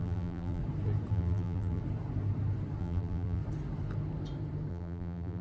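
Steady low motor rumble with a few faint clicks, cutting off suddenly at the end.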